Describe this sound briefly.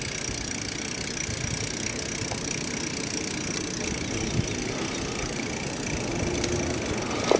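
Bicycle being ridden along a concrete sidewalk: steady rolling noise from the tyres and the ride.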